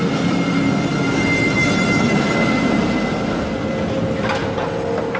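A train running on rails: a steady rumble with thin, steady high-pitched tones over it.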